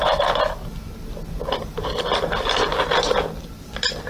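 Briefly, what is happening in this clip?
Scraping and rustling as a wire-mesh cage and a plastic container are handled and shifted on dry grass. It comes in two longer stretches.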